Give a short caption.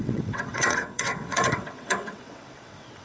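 Several sharp, irregular metallic clicks and clinks with short ringing as a hand tool works on the steel frame of a sawmill head.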